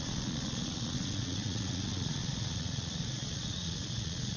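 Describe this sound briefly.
Steady outdoor background noise: a low rumble with a constant high-pitched drone over it.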